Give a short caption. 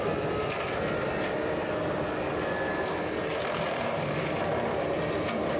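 Bobcat T770 skid steer's diesel engine running hard under load while its high-flow direct-drive brush mower shreds and mulches clumps of English buckthorn, with constant crunching and cracking of wood. The engine pitch dips and recovers at times as the blades bite.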